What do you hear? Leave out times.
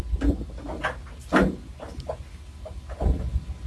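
Irregular metallic clanks and knocks at a ship's anchor windlass as the anchor is made ready for letting go.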